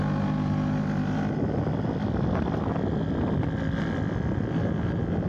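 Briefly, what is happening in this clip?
Small single-cylinder two-wheeler engine running steadily under way on a hill road.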